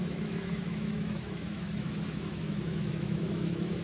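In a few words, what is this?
motor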